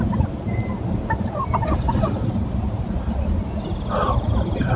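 Wild turkeys calling faintly in short, scattered clucks, with a denser rattling call about four seconds in.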